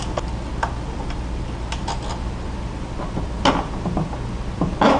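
Scattered light clicks and taps of hand tools against metal and plastic parts in an engine bay, irregular rather than a steady rhythm. Two sharper clicks come near the end.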